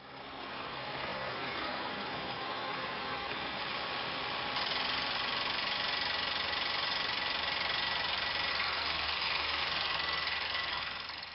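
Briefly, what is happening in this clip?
Engine of a small tracked drill rig running.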